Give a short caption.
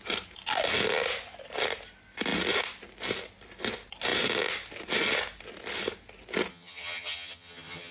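A person biting and chewing crunchy frozen frost and refrozen ice chunks: a fast, irregular run of crisp crunches.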